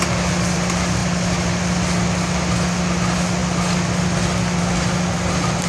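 Steady low hum of a stopped diesel train idling: one unchanging tone under a haze of outdoor noise.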